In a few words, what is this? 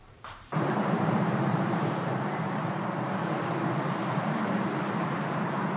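traffic ambience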